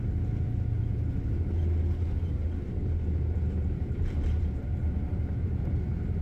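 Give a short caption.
Airliner cabin noise during the takeoff roll: a steady, loud low rumble from the engines at takeoff power, with a faint steady whine above it.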